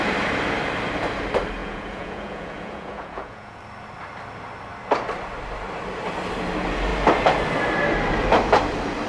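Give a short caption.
Diesel railcar on the Kanto Railway Joso Line.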